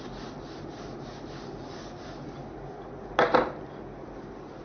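Whiteboard duster rubbing across a whiteboard, wiping off the writing in repeated strokes, then a short loud knock about three and a half seconds in.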